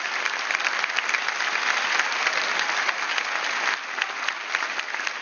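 Audience and performers applauding steadily, a dense patter of many hands clapping that thins a little about three and a half seconds in.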